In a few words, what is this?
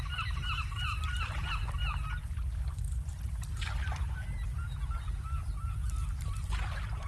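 waterbird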